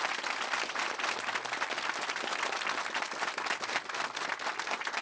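A small crowd applauding, many hands clapping in a dense, steady patter.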